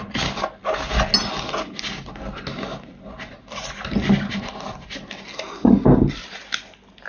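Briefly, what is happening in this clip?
Kitchen knife cutting and sawing into the foam midsole of a Onemix Light Armor running shoe: irregular crunching and scraping strokes.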